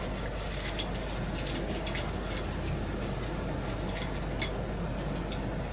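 Cat eating dry kibble from a metal bowl: scattered sharp clicks and clinks of kibble and teeth against the bowl, the loudest about half a second in.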